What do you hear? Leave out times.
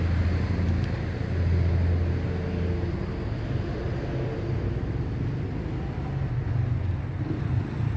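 A motor vehicle engine runs with a steady low hum.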